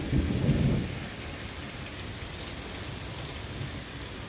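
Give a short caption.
Heavy rain falling steadily.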